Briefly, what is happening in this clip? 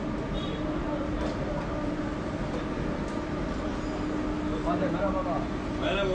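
Busy street ambience: many people talking.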